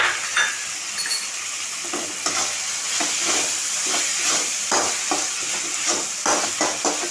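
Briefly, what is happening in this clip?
Spatula stirring and scraping around a metal kadai, with irregular clicks and knocks against the pan, over the steady sizzle of tomato-onion masala with roasted peanuts frying in it.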